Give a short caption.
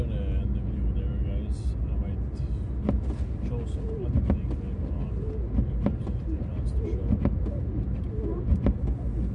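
Steady low rumble inside the cabin of an Infiniti Q50 Red Sport 400 cruising on a snow-covered highway: tyre and road noise with the engine running underneath.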